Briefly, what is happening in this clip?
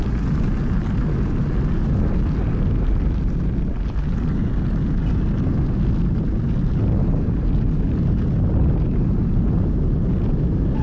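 Loud, steady wind rumble buffeting an action camera's microphone as an electric scooter is ridden off-road.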